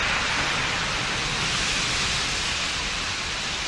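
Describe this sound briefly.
Rushing spray of water thrown up by a 4x4's tyres ploughing through a shallow flooded channel.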